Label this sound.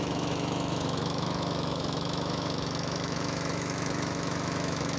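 lawnmower engine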